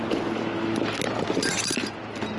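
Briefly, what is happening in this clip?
Water splashing and dripping as a small trout is let out of a landing net into shallow river water and the net is lifted and shaken, with a few light clicks from handling.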